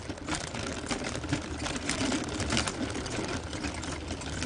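Rain pattering close by, a dense irregular ticking of drops, over a steady low hum.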